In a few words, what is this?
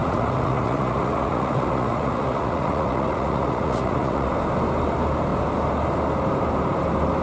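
bus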